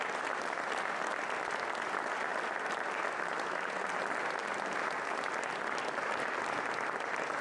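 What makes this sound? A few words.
applause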